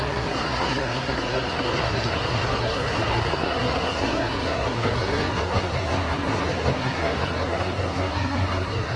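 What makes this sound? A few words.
diesel locomotive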